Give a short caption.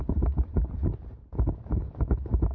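A runner's footsteps: a steady, quick rhythm of thudding footfalls at running pace, with two brief breaks.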